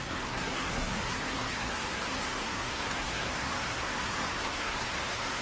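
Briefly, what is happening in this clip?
Storm wind and rain as a steady loud hiss.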